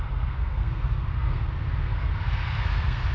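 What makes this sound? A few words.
wind, train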